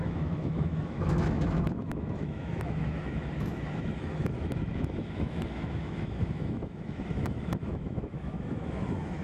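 Steady rumble of a ride in an open aerial-tram gondola: a low hum under a broad noise, swelling louder about a second in, with a few faint clicks scattered through.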